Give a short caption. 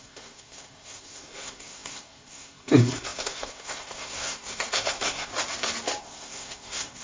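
Bristle shaving brush scrubbing and swirling shaving cream on a wet face to build a lather, a faint wet, bristly rubbing in uneven stretches of strokes. The lather is coming out fairly runny.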